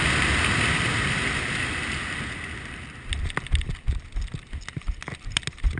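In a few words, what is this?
wind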